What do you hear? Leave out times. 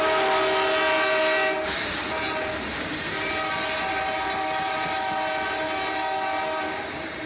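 Diesel freight locomotive's multi-chime air horn blowing at a grade crossing.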